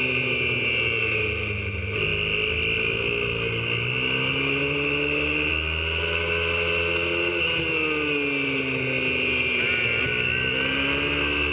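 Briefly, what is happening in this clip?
YCF 125cc four-stroke single-cylinder pit bike engine at full race pace, revs climbing and dropping again and again as it accelerates, shifts and slows for corners.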